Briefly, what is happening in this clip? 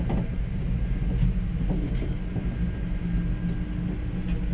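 Gondola lift cabin moving through the lift station, heard from inside the cabin: a steady low mechanical hum with scattered clicks and knocks from the running gear.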